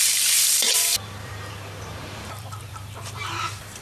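Stir-fried vegetables and minced beef sizzling in a wok for about the first second, with one sharp click. Then a steady low hum, with faint chicken calls over it.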